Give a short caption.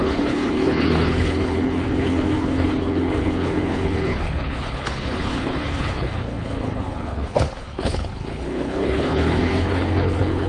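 Honda Zoomer-X scooter's single-cylinder engine running under way through traffic, with a steady haze of road and wind noise.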